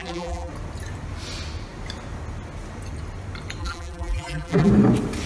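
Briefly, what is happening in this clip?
Ethanol poured from a glass bottle into a glass graduated cylinder: a faint trickle with a few small clinks.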